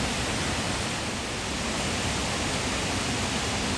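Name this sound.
waterfall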